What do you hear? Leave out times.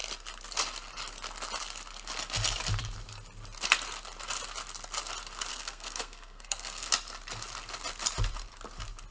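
Plastic parts bag crinkling and rustling while being handled and shaken, full of small crackles, with a few knocks of hard plastic toy parts on the table.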